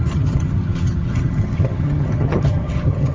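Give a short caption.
Keys jangling and a run of small clicks and rattles over a steady low rumble, as a car's rear hatch is opened.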